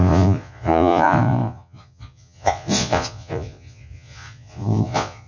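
Dogs barking, the loudest call about half a second in, with a few sharp clicks near the middle.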